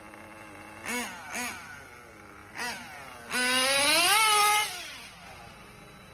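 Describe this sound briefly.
Kyosho KE21 nitro glow engine in a 1:8 RC buggy being driven on tarmac.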